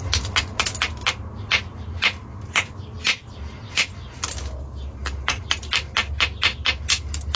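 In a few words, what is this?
stone tool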